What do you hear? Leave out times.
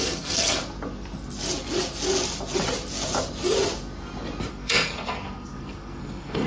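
Small short-nap paint roller rolling hot beeswax onto plastic beehive foundation in a wooden frame.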